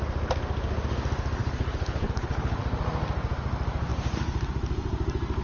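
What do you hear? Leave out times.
Motorcycle engine running as it is ridden at low speed, with a heavy low rumble and noise on the microphone.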